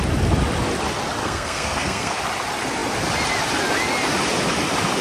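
Ocean surf washing up on a sandy beach, a steady rush of breaking waves.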